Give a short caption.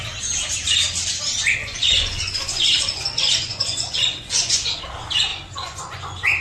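Himalayan goldfinches calling in a cage: a scatter of short, high chirps and twitters.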